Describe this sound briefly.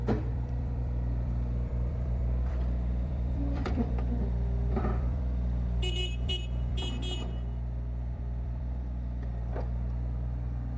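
2021 Hitachi ZX33U-6 mini excavator's diesel engine running steadily as the machine slews and works its boom and bucket.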